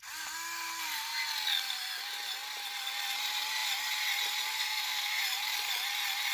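Electric pepper-grinder motor, coupled by a 3D-printed adapter to a hand-cranked ceramic burr coffee grinder, turning the burr and grinding coffee. It makes a steady motor whine over a grinding hiss, dropping slightly in pitch after the first second. It starts just after the beginning and cuts off shortly before the end.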